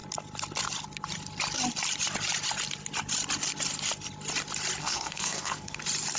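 Sealed plastic film pouch of dry pet food crinkling and rustling irregularly as it is handled, over a low steady hum.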